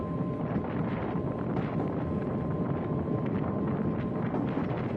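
Steady wind buffeting the microphone of a camera riding on the outside of a moving Newag Impuls electric train, over the train's running noise, with a thin steady whine underneath.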